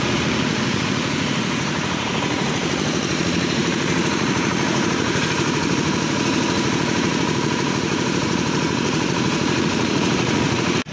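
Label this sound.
engine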